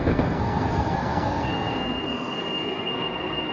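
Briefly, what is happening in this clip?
Alstom NS-16 rubber-tyred metro train running, a steady rumble with its motors' whine held at an even pitch.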